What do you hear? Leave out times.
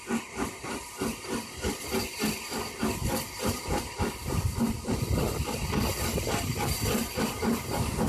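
Steam locomotive hauling a train toward the listener, its exhaust beating in an even rhythm and growing louder as it comes nearer.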